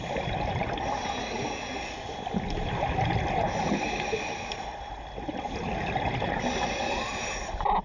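Scuba regulator breathing and bubbling exhaust heard underwater, an uneven gurgling wash that swells and fades with each breath. A brief loud burst comes near the end.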